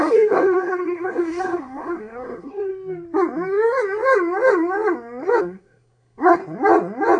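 Black dog whining and howling while being teased: long drawn-out cries that waver up and down in pitch, breaking off about six seconds in, then a few shorter cries near the end.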